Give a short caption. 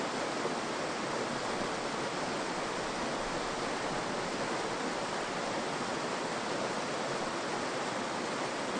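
Steady rain falling on forest leaves: an even, unbroken hiss.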